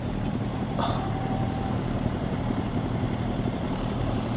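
Motorcycle engines idling steadily at a standstill, with a brief faint tone about a second in.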